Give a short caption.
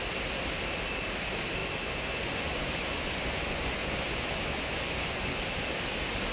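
Model airplane in flight, heard from its onboard camera.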